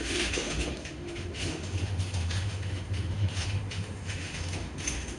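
Scattered soft scuffs and rustles from a handheld phone camera being moved about, over a faint steady low hum.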